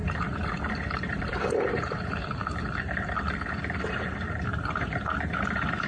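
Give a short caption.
Mr. Coffee Iced and Hot single-serve coffee maker brewing: coffee trickling and pouring into a tumbler of ice over the machine's steady hum, with a few short pops.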